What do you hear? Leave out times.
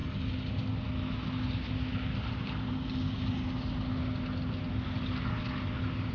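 Steady engine hum, a constant low drone with a held tone over a rushing noise layer, unchanging throughout.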